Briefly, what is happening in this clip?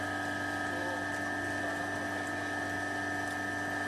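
Marine seawater flake ice machine running: a steady mechanical hum with several constant tones, while the scraper turns inside the evaporator drum.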